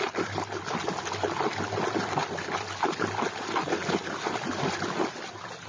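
Muddy water sloshing and splashing in a plastic basin as a hand scrubs a toy car beneath the surface: irregular churning splashes, a little quieter near the end.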